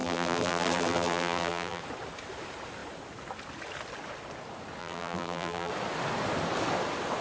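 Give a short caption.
Waves washing onto a shore.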